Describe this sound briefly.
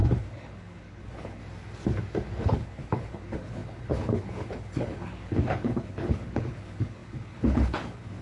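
Household objects being handled and put away while tidying a room: irregular knocks, taps and light clatter.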